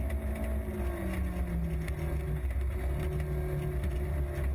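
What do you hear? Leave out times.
Side-by-side UTV engine running at a steady pitch under a loud low rumble while the vehicle drives through a creek.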